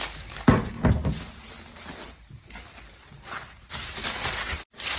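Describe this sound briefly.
Clothes iron sliding over baking paper on a plastic sheet, heat-fusing the plastic around crisp packets, with the plastic rustling as the sheet is handled and turned over.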